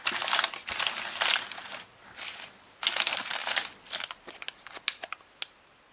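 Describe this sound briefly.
Plastic candy wrappers crinkling as hands sort and pick up individually wrapped pieces of burger-shaped chewing gum. The crinkling comes in long bursts with short pauses.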